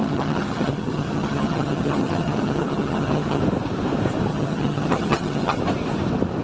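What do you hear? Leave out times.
Pakistan Railways passenger railcar running along the track, heard from on board: a steady rumble of wheels and running gear with irregular clicks from rail joints and points.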